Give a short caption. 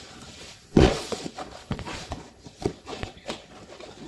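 A cardboard box being opened by hand.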